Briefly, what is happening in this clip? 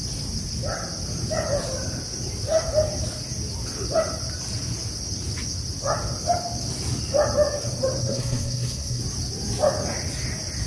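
Ambient insect chorus: a steady, high-pitched drone of crickets or cicadas, with short calls scattered through it.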